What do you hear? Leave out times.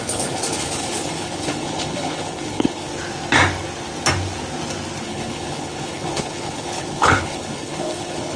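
A flat steel spatula scraping and knocking against a steel kadhai while stirring thick semolina halwa.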